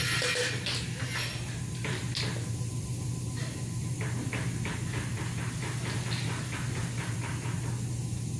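Hand tools knocking and clicking against an aluminium window frame: a loud metallic clatter about half a second in, then a string of light taps and clicks, over a steady low workshop hum.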